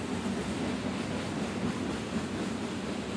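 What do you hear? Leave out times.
Freight train's tank cars and covered hoppers rolling across a concrete bridge.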